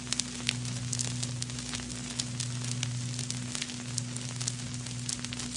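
Vinyl record crackle from a stylus riding the groove of a spinning record: irregular pops and clicks scattered over a soft hiss, with a steady low hum underneath.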